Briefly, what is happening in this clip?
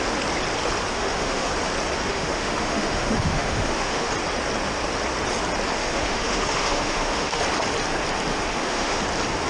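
Fast, shallow river rapids rushing steadily over stones, heard close to the water.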